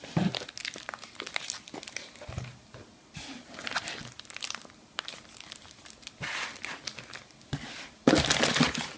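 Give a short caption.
A cardboard shipping box being torn open and its crumpled newspaper packing rustled and pulled out.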